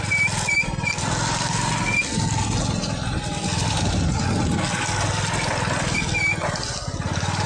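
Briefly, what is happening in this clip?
Motorcycle engine running under load with two people aboard on a rough dirt track, mixed with wind on the microphone.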